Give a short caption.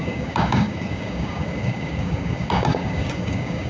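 Computer keyboard and mouse clicks.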